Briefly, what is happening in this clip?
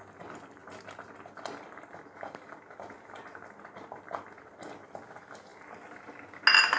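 Metal spoon stirring and scraping a thick rice-and-lentil pudding in a metal pot, a run of small scrapes and clinks.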